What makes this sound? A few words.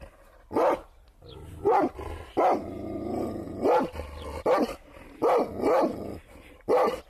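dog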